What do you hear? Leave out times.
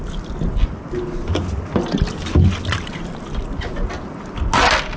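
Metal pots, pans and round trays being handled and set down on the ground, with a few sharp clinks and knocks spread out among quieter rattling.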